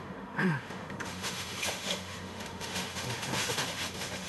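Scattered clicks and rustles of a person rummaging and handling things, with a short falling vocal sound about half a second in, over a faint steady low hum.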